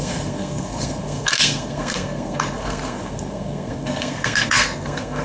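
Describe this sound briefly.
Parts of a Transformers-style robot figure clicking and knocking as they are handled and pressed into place during transformation: about a dozen irregular sharp clicks.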